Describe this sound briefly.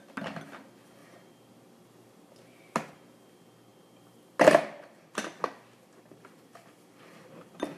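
Plastic clicking, knocking and clattering as a personal blender is assembled: the blade lid screwed onto the filled cup and the cup fitted onto the motor base.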